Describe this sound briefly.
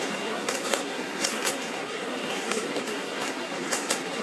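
Plastic Rubik's Cube being turned fast, its layers giving a scatter of quick clicks at uneven intervals over a steady background hiss.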